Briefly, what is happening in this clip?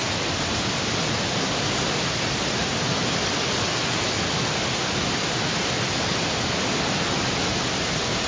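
Heavy rain falling steadily, an even hiss that holds at one level throughout.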